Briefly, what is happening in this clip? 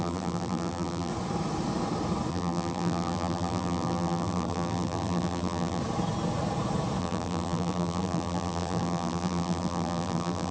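Steady hum of an idling engine over a constant din of street noise, with no break or change.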